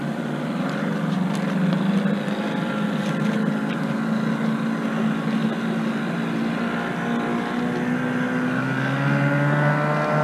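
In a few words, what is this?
motorboat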